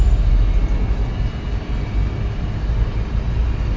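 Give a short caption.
Wind buffeting a handheld camera's microphone, a low rumble.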